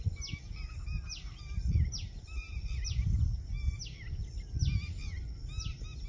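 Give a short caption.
Outdoor bird chorus.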